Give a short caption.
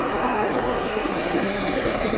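Butane soldering torch burning with a steady hiss while it heats a sterling silver ring to flow easy solder paste into the seam.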